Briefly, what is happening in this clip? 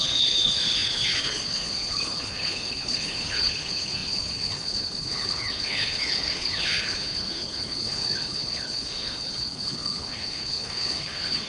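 Steady high insect drone with birds singing over it: arching, falling phrases and quick upward-sweeping notes.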